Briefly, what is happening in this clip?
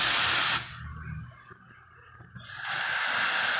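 Garden hose pistol-grip spray nozzle hissing as it sprays water onto the soil in a plant pot.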